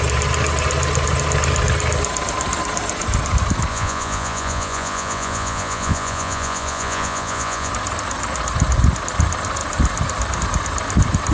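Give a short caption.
Volkswagen 1.4 16V (AXP) petrol four-cylinder engine idling steadily.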